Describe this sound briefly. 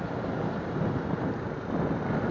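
A Suzuki Smash underbone motorcycle's small single-cylinder four-stroke engine running on the move, with wind and road noise on the microphone and surrounding street traffic.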